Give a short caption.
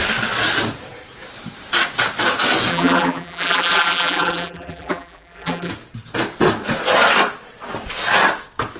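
A hand-held block rubbed quickly back and forth over Schluter-Ditra uncoupling membrane to press it into fresh thinset mortar.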